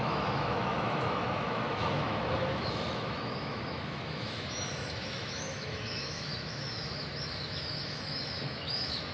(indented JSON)
{
  "title": "Ville Nouvelle, Tunis, Tunesien - tunis, hotel backyard, eurasian swifts and traffic in the morning",
  "date": "2012-05-02 07:15:00",
  "description": "Recorded early in the morning out of the 2nd floor window into the hotel backyard. The sounds of hundreds of eurasian swifts flying low over the builings while chirping and the traffic and tram sound in the background.\ninternational city scapes - social ambiences and topographic field recordings",
  "latitude": "36.80",
  "longitude": "10.18",
  "altitude": "14",
  "timezone": "Africa/Tunis"
}